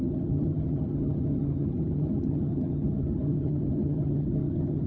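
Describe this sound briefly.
Boeing 757-200's twin jet engines at takeoff power, heard inside the cabin during the takeoff roll.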